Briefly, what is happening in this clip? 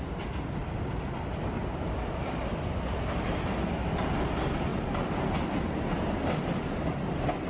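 New York City Subway 7 train pulling into an elevated station, its cars running past with a loud, steady rumble and rhythmic clicking of the wheels over rail joints.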